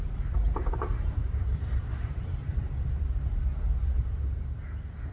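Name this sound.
wind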